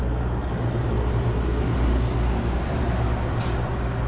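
Street traffic: vehicles, among them an SUV and a box truck, drive past with a steady low rumble of engines and tyres, and there is a brief hiss near the end.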